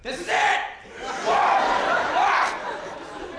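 A young man's exaggerated, wordless dying cries and groans in several loud bursts, the longest about a second and a half, in a large hall.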